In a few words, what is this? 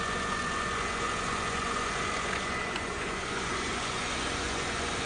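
car engine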